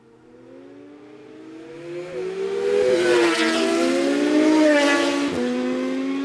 Jacksons Ln, Scarborough, UK - Gold Cup 2020 ...
Gold Cup 2020 ... 600 odds practice ... dpa bag MixPre3 ...
September 2020